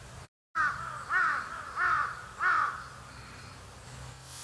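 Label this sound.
crow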